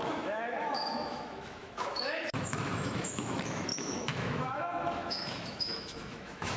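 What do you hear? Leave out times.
Basketball game in an echoing gym: a ball bouncing on the court floor and sneakers squeaking in brief high chirps, over continuous indistinct voices of players and onlookers.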